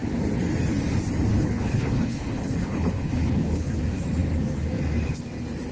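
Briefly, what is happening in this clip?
Double-stack intermodal well cars rolling past, a steady loud rumble of steel wheels on rail. It dips briefly in level a few times, as gaps between the cars go by.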